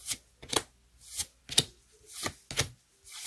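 A stack of Pokémon trading cards being flipped through by hand, each card slid from the front to the back of the stack with a short, soft flick, about twice a second.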